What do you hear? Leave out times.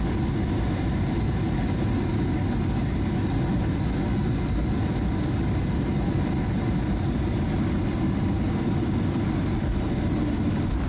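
Steady cabin noise inside a Boeing 737-800 on final approach: a loud, even rumble of airflow and its CFM56 engines, with a faint high whine that slowly drifts in pitch.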